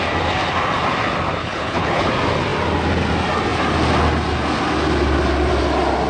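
Four-engine turboprop drone of a Blue Angels C-130 Hercules flying a low pass, a loud steady propeller drone that grows a little louder near the middle.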